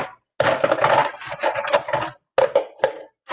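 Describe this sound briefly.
Dishes and kitchenware clattering and knocking against each other and the counter, in many short bursts with brief silent gaps between.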